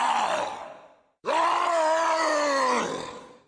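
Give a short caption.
Zombie groans.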